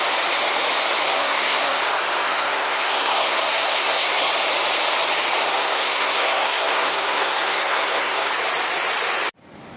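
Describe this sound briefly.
Steady rush of water pouring over rocks in a shallow stream below a waterfall.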